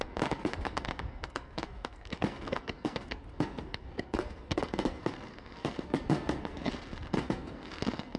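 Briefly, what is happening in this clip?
Fireworks display.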